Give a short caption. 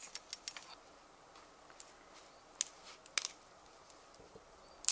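Telescopic aluminium ladder clicking and clanking, metal on metal, as it is set up and hooked onto the roof-top tent's base.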